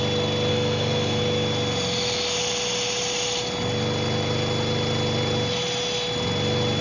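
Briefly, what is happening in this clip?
Vacuum cleaner running steadily with a high whine, its suction driving a Lego inline two-cylinder vacuum engine that runs with a steady rhythmic chatter. A few times a brief rush of hissing air breaks in and the engine's rhythm drops out.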